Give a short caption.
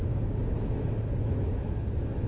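Steady road and engine noise heard inside a car cruising at highway speed: an even low rumble with a faint hum, unchanging throughout.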